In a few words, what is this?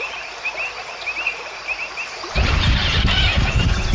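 animal chirping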